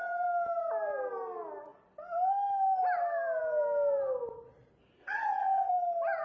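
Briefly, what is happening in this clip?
Dog howling.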